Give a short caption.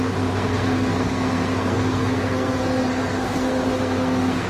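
John Deere 5075E tractor's diesel engine running steadily while working a box blade in pond muck.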